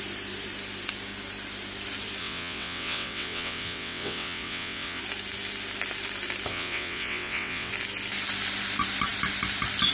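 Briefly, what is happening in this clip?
Chopped vegetables sizzling in a frying pan, with a steady hiss.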